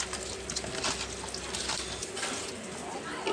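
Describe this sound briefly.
Garden snail shells clicking and scraping against each other and the plastic basin as hands rub them in lime juice, in short irregular clatters.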